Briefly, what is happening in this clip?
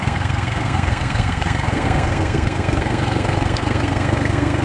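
Vehicle engine running steadily on the move: a low, even hum with road noise.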